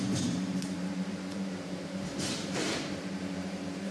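Steady hum of food-processing machinery in a tofu production room, with a short rushing noise about two and a half seconds in.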